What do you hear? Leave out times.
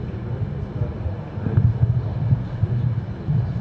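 Indistinct, murmured voices over a steady low rumble.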